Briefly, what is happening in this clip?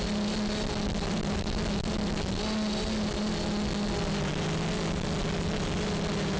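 Aosenma CG035 quadcopter's motors and propellers humming loudly and steadily, the pitch shifting slightly as the throttle works, picked up by a camera strapped to its own frame. Wind buffets the microphone.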